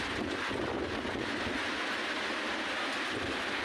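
Heavy rain and wind of a hailstorm, a steady loud hiss.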